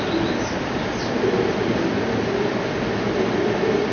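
Domestic pigeons cooing steadily, low and wavering, with a few faint high chirps near the start.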